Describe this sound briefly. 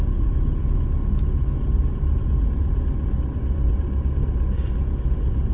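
Steady low rumble of a car driving on a wet road, heard from inside the cabin, with a few faint clicks.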